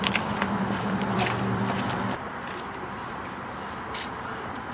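Crickets chirping in a steady, continuous high trill. A low steady hum runs under them and cuts off a little over two seconds in, and a few faint clicks are scattered through.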